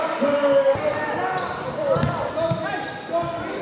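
Live basketball game sounds in a gymnasium: a basketball bouncing on the hardwood floor and players' footfalls, under a steady mix of indistinct voices and shouts from players and spectators.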